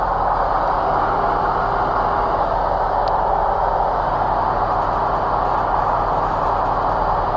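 Steady drone of a light aircraft's engine and propeller heard inside the cockpit in level flight, constant in pitch and loudness.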